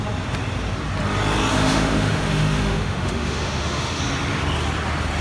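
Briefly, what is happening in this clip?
Ball of roti canai dough slapped and pressed onto a stainless-steel counter.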